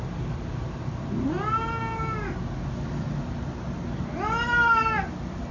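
Domestic cat giving three drawn-out, whining meows, each rising at the start and then held, the third the loudest: a cat pleading to be let outside.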